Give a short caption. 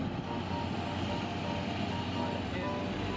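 Heavy machinery running: a steady rumble with short, repeated whining tones over it.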